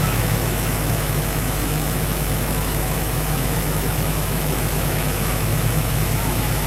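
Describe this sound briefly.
Steady city street noise with cars passing on the road, over a constant low hum.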